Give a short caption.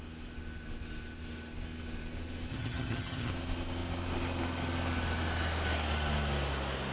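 A 2015 Ford Ranger T6's 2.2-litre turbo-diesel engine and its tyres on a gravel track as the truck drives past. The sound swells as it approaches, the engine note drops as it passes close, and it fades as the truck drives away.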